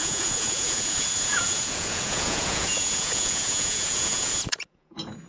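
Electric heat gun blowing hot air onto an aluminium moped crankcase half: a steady hiss of air with a thin high whine from its fan. It is switched off about three-quarters of the way through, and a few faint clicks follow.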